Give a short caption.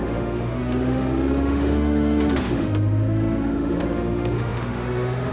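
Bus engine heard from inside the passenger saloon, pulling under acceleration.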